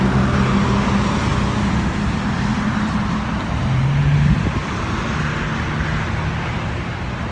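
Steady hum of motor vehicles, with a low engine note that swells about three and a half seconds in and drops away about a second later.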